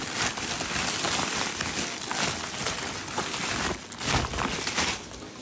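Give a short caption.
Black plastic courier bag crinkling and rustling as hands open it and pull a plastic pouch out.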